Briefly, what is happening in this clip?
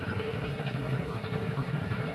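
Steady engine hum at constant pitch, like a small motor running at idle, unchanging throughout.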